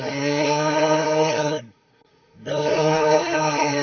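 A creature's deep, drawn-out yell, heard twice: each lasts about two seconds, rising in pitch as it starts and sagging as it dies away, with a short gap between.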